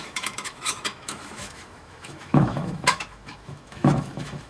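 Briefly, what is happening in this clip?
Metal internal parts of a Ford 5R55S automatic transmission clinking and clanking against each other and the case as they are worked loose by hand: a run of quick light clicks.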